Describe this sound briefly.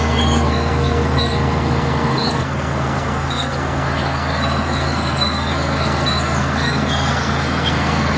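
LiuGong B160C crawler bulldozer's diesel engine running steadily under load as it pushes rock, with scattered clinks and rattles.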